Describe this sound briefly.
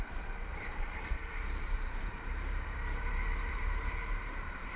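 Go-kart running on a track: a steady engine drone with a higher whine over a low rumble.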